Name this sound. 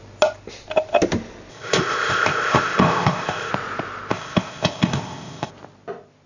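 taps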